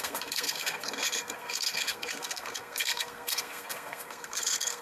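A #3 wood-carving gouge paring wood in a series of short, irregular scraping cuts, rounding and smoothing the sharp corners of carved hair tufts.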